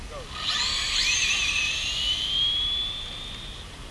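Electric RC drag cars launching off the line about a second in: the high whine of their motors, rising in pitch as they accelerate away down the strip.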